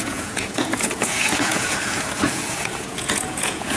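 Sharp, irregular clicks and small knocks, about six in all, from a tool prying at the plastic retaining washers that fasten a toy to its cardboard packaging insert.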